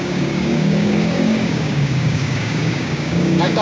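Low, steady engine rumble of street traffic, a motor vehicle running close by.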